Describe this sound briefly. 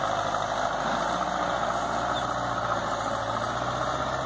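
Belarus 510 tractor's diesel engine running hard under heavy load, towing a trailer loaded with sand through soft ground; its steady note wavers a little up and down.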